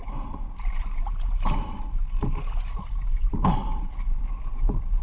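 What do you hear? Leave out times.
Water sloshing and gurgling, with scattered sharp knocks and scrapes over a steady low rumble.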